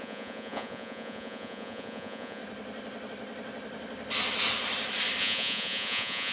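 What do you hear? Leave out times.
Steady drone of an engine running nearby.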